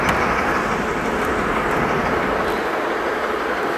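Steady low rumble and hiss of a passenger train of locomotive-hauled coaches at a platform.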